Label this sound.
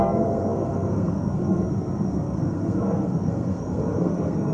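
train horn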